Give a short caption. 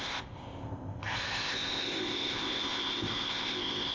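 Homemade chainsword, a low-profile saw chain with a tip sprocket on its guide bar, running with a steady high motor whine as it cuts through a pumpkin.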